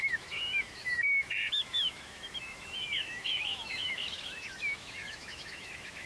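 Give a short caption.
Songbirds singing in a dense run of quick chirps and warbles, with brief gaps between phrases.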